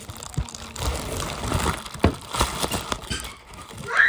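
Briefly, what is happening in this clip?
Plastic bubble wrap squeezed and crinkled by hand.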